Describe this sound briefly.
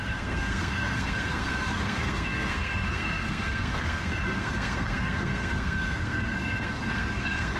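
Canadian Pacific freight train rolling steadily past.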